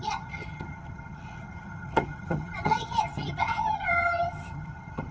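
A young child's voice calling out in short, high-pitched sounds, loudest about two-thirds of the way in, with a few sharp knocks in between.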